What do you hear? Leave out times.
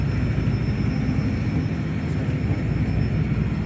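City bus in motion, heard from inside the passenger cabin: a steady low rumble of engine and road noise.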